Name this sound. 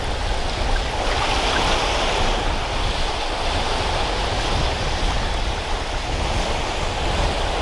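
ocean waves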